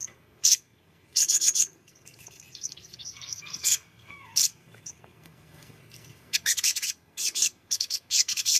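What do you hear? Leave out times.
Olive-backed sunbird (sogon) singing.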